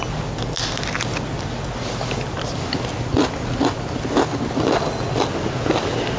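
A priest chewing a large wafer host, picked up faintly by a close microphone: a sharp click about a second in, then a run of soft crunches about two a second.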